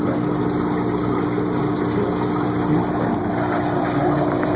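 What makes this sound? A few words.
background hum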